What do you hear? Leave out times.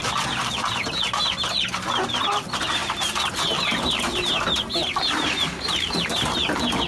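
Many caged chickens clucking and calling continuously at feeding time, with a few louder knocks and rattles as feed is scooped into plastic feed cups.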